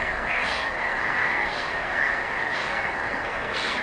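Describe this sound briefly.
A colony of black-headed gulls calling: a dense, unbroken chorus of harsh calls.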